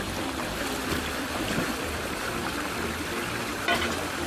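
Shallow stream water running and sloshing around a person wading in it while stirring the streambed to drive fish into a scoop net. There is a single sharp knock about four seconds in.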